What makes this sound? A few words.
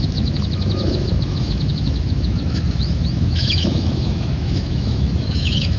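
cat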